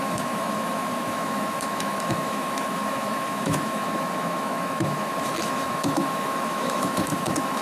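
Sparse keystrokes on a computer keyboard: single clicks about a second apart, then a quick little run of keys near the end. A faint steady hum is under them.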